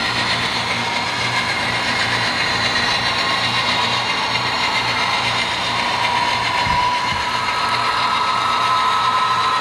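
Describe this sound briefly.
HO scale model trains running on the track: a steady mechanical whine and rumble from the locomotives and their wheels on the rails.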